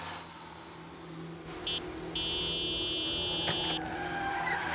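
Vehicle engine running with a horn giving a short beep and then a long blast about two seconds in; near the end, shrill squeals and sharp knocks begin.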